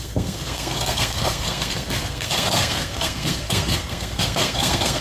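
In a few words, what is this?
footsteps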